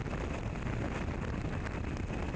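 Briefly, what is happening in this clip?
A motorcycle riding over a cobblestone road, recorded from the bike: the engine runs steadily under a dense rumble from the tyres on the cobbles, with wind on the microphone.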